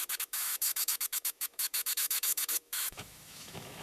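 Gravity-feed airbrush spraying paint through a stencil: a hiss of air broken into many short, rapid bursts as the trigger is pulsed, stopping about three seconds in.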